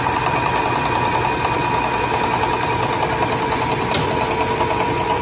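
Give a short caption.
Kingston HD-2690 lathe's geared headstock running in high range with no load, the chuck spinning free: a steady mechanical hum with a faint rapid ticking from the gearing.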